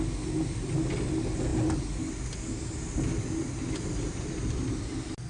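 Bus driving on the highway: a steady low engine and road rumble with a few faint rattles. The sound changes abruptly to a quieter rumble about five seconds in.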